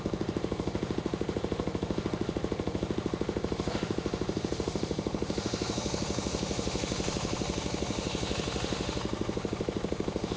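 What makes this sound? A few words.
circular saw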